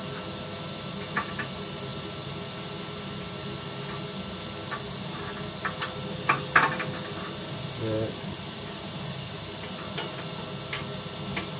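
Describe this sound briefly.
Intermittent metal clinks and knocks as the firebox parts of a multi-fuel wood-burning stove are fitted back into place by hand, over a steady hiss from a running vacuum cleaner.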